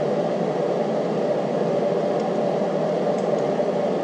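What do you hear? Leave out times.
Steady background hum with a faint tone in it, broken by sharp metallic clicks from a wrench on the camshaft thrust plate bolts.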